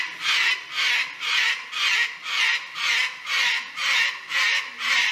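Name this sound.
parrot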